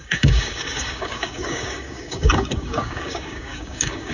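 A few sharp clicks and knocks from the electric motor's brush end plate being handled and set down on a towel. Two come close together about half a second in, with a softer knock about two and a half seconds in.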